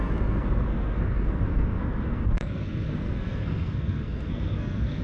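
Steady low rumbling outdoor background noise, with a click and a momentary dropout a little before the halfway point.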